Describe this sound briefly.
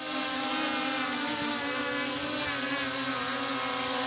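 SG907 Max quadcopter hovering, carrying a GPS tracker strapped on top.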